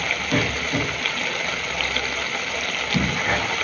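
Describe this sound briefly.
Brinjal bharta sizzling gently in oil in a pot: a steady faint hiss.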